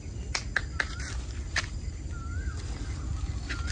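Sharp snaps in a tree's branches, three close together about half a second to a second in and a fainter one soon after, as a baby monkey climbs through them. Short calls that rise and then fall in pitch come three times, about a second apart.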